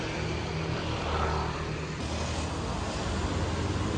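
Street traffic noise: motor scooter engines running with a steady low hum.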